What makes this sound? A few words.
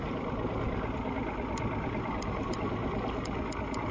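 boat motor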